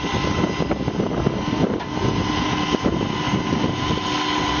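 Heavy rotator tow truck's diesel engine running under load as its boom hoists, a dense rumble with a thin steady whine that comes in about two seconds in.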